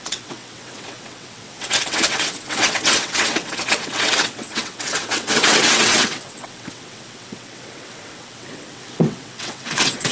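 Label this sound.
dog toy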